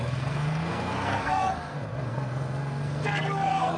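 Small dump truck's engine revving hard as it pulls away. The pitch climbs, drops back about halfway through, then climbs again.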